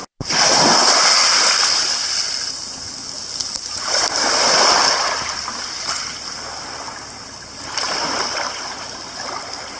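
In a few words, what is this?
waves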